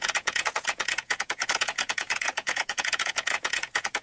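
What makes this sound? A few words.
keyboard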